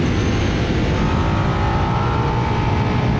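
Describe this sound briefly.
Sport motorcycle engine at full riding speed, revs climbing and dropping back again and again through gear changes and corners, over loud wind rush.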